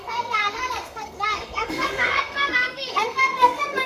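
Children's voices talking, high-pitched and overlapping.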